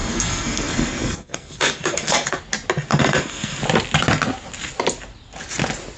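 A steady hiss that cuts off about a second in, then irregular clicks and knocks from a ratchet wrench and the plastic tail light housing being handled as its retaining nuts come off and the assembly is pulled free.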